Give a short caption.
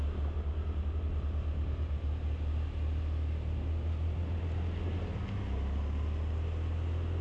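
Honda Dio scooter running on the road with wind buffeting the microphone.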